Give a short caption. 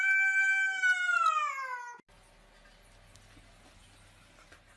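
A cat gives one long, loud yowl at its own reflection, read as another cat.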